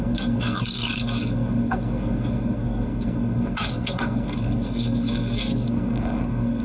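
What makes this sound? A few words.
hum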